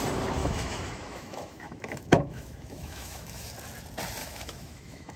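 Rustling and handling noise of a plastic grocery bag being carried and set into a truck, with one sharp click a little under two and a half seconds in and a softer one near the end.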